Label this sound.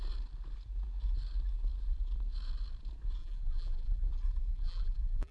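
ice skates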